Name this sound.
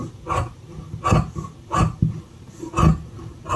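scissors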